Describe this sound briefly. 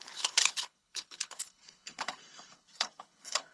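Plastic wrapping rustling, with irregular small clicks and taps, as a Lionel O-gauge model locomotive is handled and lifted out of its foam packing tray.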